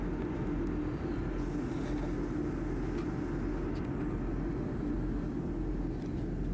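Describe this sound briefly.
Cabin noise aboard a Class 159 diesel multiple unit: the underfloor diesel engine and the wheels on the rails running steadily.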